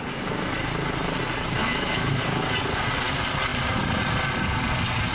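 Trauma helicopter running, a steady rotor and engine noise that swells louder near the end.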